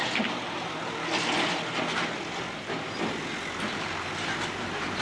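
Steady outdoor street background noise, with a few short knocks standing out from it.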